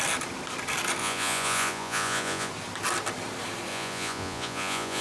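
Plastic palette knife scraping and smearing thick acrylic paint across paper in a few faint strokes, with light clicks.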